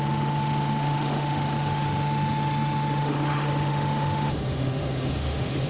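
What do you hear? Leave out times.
Steady mechanical hiss with a low hum and a faint whine, typical of factory machinery running.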